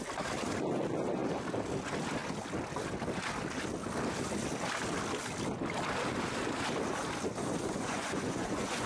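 Wind buffeting the microphone over the steady wash of sea water around a boat's hull. The noise swells and eases unevenly.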